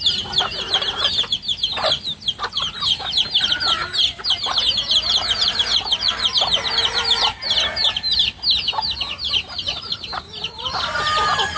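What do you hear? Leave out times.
Gamefowl chickens clucking and calling, over a fast, high chirring.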